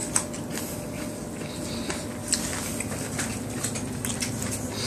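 Someone eating lamb chops and roast corn by hand close to the microphone: scattered small wet clicks and smacks of chewing and handling the food, two louder ones about half a second and two and a half seconds in, over a steady low room hum.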